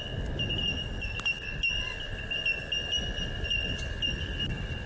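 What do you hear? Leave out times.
Steady high-pitched chirring drone of insects.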